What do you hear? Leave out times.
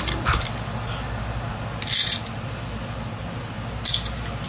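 Hands handling a small die-cast toy car and its clear plastic bag on a hard floor.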